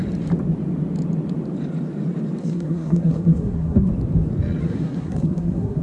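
Steady wind and water noise on an open-sea action camera's microphone, with a low rumble and a few faint clicks.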